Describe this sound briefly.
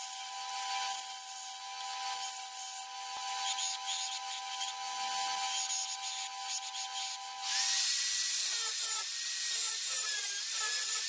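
Workshop power tools working the steel of a knife blank.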